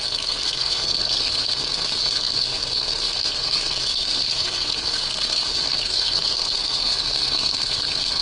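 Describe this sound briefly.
Steady, even trickling hiss of water, with a few faint ticks scattered through it.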